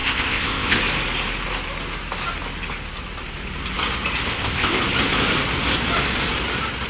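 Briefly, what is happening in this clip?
Road traffic passing close by.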